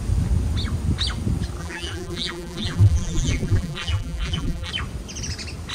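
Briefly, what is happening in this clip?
Small birds chirping: a long run of short, sharp high notes with a couple of quick twittering bursts, over a low rumble.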